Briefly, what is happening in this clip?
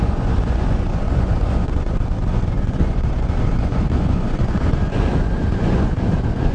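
TVS Apache RR310 single-cylinder engine running steadily at a cruise of around 80 km/h, under heavy wind rush on the helmet-mounted microphone.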